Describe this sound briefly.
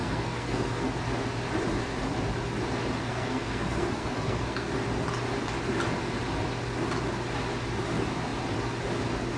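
Dishwasher running: a steady low hum under a continuous churning wash noise, with a few faint clicks now and then.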